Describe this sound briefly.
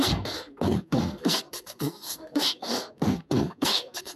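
A man beatboxing in a long continuous flow: rapid mouth-made drum hits, pops and hisses with some voiced sounds between them.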